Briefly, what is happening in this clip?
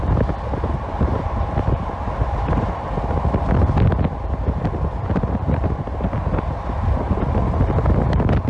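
Heavy wind buffeting on the microphone from a moving car, with road rumble.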